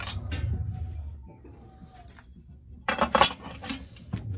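Light metal clinks and taps as a chainsaw bar plate is handled and fitted over the bar studs of a Homelite XL-12, with a quick cluster of sharp clinks about three seconds in.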